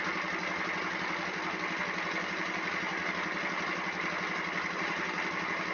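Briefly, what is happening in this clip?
A sawmill's stationary engine and machinery running steadily at idle, with a constant hum and a steady higher whine, not cutting.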